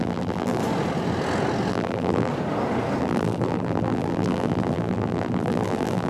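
Steady drone of a Chao Phraya river boat's engine, heard from inside the open passenger cabin as the boat comes in at a pier.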